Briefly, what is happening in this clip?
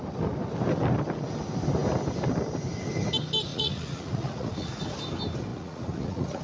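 Suzuki underbone motorcycle riding through town traffic: steady wind and engine noise with passing traffic, broken several times by short high-pitched horn beeps.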